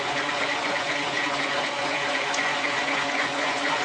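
Handheld stick blender running steadily in a plastic measuring cup of white cold-process soap batter, its motor humming as it churns and lightens the thick batter.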